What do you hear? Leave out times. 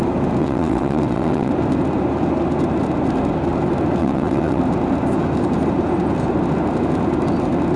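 Steady cabin noise of a Boeing 737-800 in flight: an even, unbroken roar of its CFM56 jet engines and the airflow, heard from inside the cabin.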